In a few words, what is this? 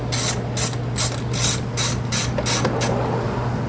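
ratchet wrench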